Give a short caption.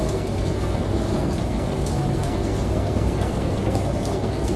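Layered ambient mix of steady rain patter and running shower water over a low, even washing-machine hum, with scattered small drip ticks.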